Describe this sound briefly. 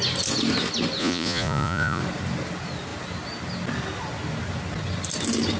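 Mouth-eating sounds of pani puri (fuchka): crisp puri shells crunching and wet chewing, in a few clusters of sharp crackles, with a few short chirp-like squeaks in between.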